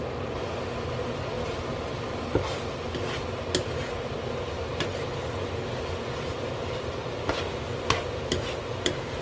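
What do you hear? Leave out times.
Spatula stirring tteokbokki in a frying pan of simmering sauce.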